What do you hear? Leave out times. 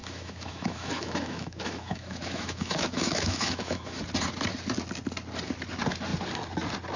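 Cardboard box being ripped open by hand: irregular tearing and crinkling of cardboard.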